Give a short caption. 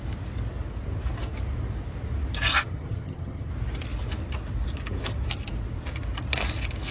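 Hands handling fan wiring, a plastic zip tie and small metal mounting parts at a radiator: scattered light clicks, scrapes and rattles, with several sharper clicks standing out, over a steady low rumble.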